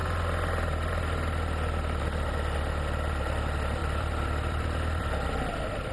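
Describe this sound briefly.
Motor scooter riding in highway traffic.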